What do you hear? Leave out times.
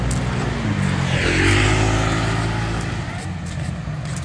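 Road traffic: motor vehicles driving past close by, their engines swelling and fading.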